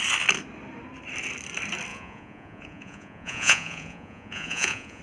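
Small plastic toy race car pushed by hand across a concrete floor, its plastic wheels and body scraping in four short bursts.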